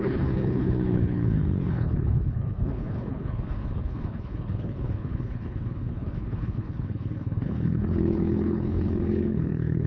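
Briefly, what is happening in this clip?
A 125cc dirt bike's single-cylinder engine running while riding.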